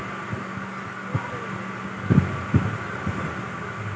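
A steady low background hum with a few soft, dull low thumps scattered through it, the strongest a little over two seconds in.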